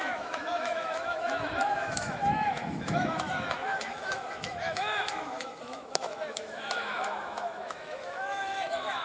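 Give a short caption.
Many overlapping voices of players shouting and calling across the ball field, with no single clear speaker.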